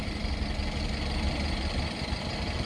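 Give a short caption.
Diesel engines of Alexander Dennis Enviro200 single-deck buses running as they manoeuvre and pull across a bus station, a steady low rumble throughout. Several short air-brake hisses break in.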